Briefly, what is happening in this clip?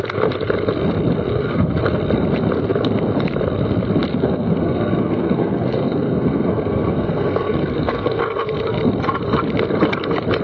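Mountain bike riding down a dirt trail: a steady rush of wind and tyre noise with constant small rattles and clicks from the bike.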